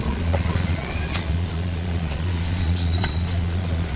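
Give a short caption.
Steady low rumble of street traffic, with a few sharp knocks of a cleaver and knife on a wooden chopping board.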